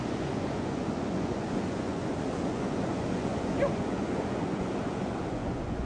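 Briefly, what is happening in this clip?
Surf breaking and washing onto a beach.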